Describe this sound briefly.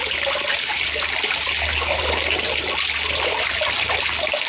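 Water trickling steadily on a duck pond, with small splashes and dabbling from white ducks swimming through the floating grass.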